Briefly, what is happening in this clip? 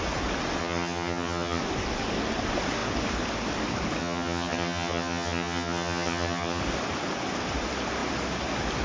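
Fast river rapids rushing steadily, with low wind rumble on the microphone.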